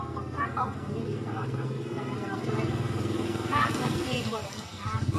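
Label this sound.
motorcycle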